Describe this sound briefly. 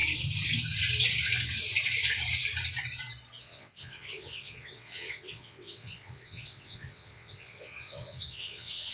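Whirlpool LSP780GP top-load washing machine draining its tub on the spin-dry cycle.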